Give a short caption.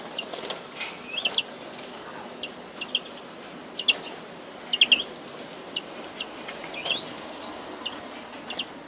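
Caged European greenfinches of the Scottish type giving many short, sharp chirps and twitters, sometimes several in quick succession.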